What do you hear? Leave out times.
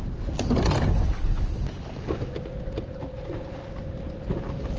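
Wind on the microphone and water slapping a bass boat's hull.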